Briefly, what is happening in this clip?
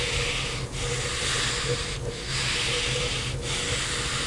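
Handheld eraser rubbing across a whiteboard in repeated wiping strokes: a soft hiss that swells with each stroke and dips briefly between strokes.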